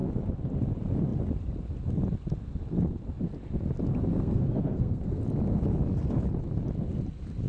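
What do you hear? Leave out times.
Wind buffeting the microphone: a loud, gusty low rumble that rises and falls in waves.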